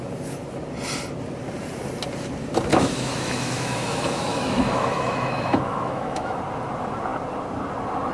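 Steady road-side rumble with vehicle noise that swells for a few seconds about two and a half seconds in, as of a vehicle passing, with a few sharp knocks, the first and loudest about two and a half seconds in.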